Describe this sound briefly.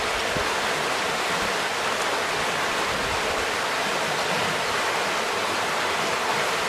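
Shallow river flowing over rocks and stones: a steady rush of running water.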